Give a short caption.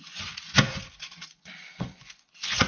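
Papery dry onion skin crackling and tearing as a kitchen knife catches and peels it off, with a couple of sharper knife scrapes.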